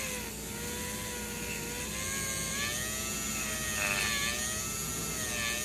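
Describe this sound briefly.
Small electric motor of a slot-car tire truer spinning a front tire while a sanding block is held to the rubber. Its whine sags and recovers in pitch again and again as the block bears on the tire and eases off, with a light grinding hiss.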